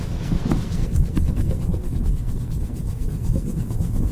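Domestic cat purring with a steady low rumble, a contented purr, while its belly is rubbed, with faint rubbing of a hand on fur and a few small clicks.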